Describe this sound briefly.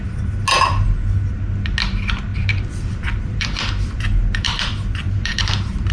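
Metal hand tools and hose fittings clinking and tapping irregularly.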